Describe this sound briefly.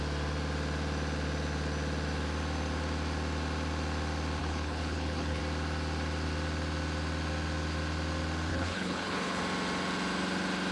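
Cat 277B's diesel engine running steadily, its speed changed by hand at the injection pump's lever.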